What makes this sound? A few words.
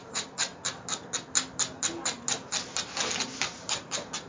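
pencil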